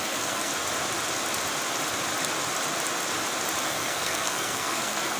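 Heavy rain falling steadily on a concrete yard and open ground, an even hiss flecked with faint sharper drop ticks.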